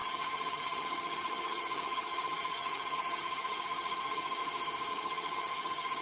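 CNC-controlled metal lathe running steadily through an automatic turning cycle, its spindle turning a four-jaw chuck and steel shaft at about 900 RPM. A steady high whine over an even hiss, with no change in pace.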